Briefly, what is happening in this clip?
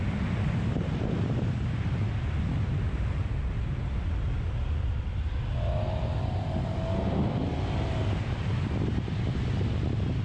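Heavy, steady wind rushing over the microphone of a motorcycle in motion, with the KTM 1290 Super Adventure's V-twin engine running beneath it.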